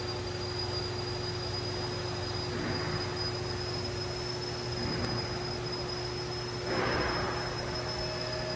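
Kalamazoo KS600 horizontal mitre band saw running without cutting: a steady motor hum with a constant high whine. A few brief, soft noises rise over it about two and a half, four and a half and six and a half seconds in.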